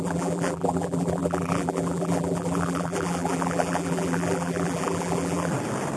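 Dirt bike engine running as the bike rides off across the field, heard through heavy wind buffeting on the microphone.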